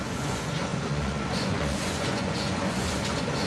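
Industrial paper-printing machine running: steady machine noise with a low hum and faint high clicks recurring about twice a second.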